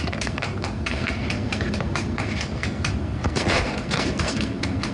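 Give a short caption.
A small hand tool scraping and chipping at a crumbly yellow toy gold bar on concrete, shedding yellow dust.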